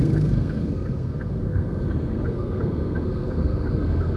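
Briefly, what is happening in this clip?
Engine and road rumble heard inside a moving car, rising and falling, with a steady, fast ticking throughout.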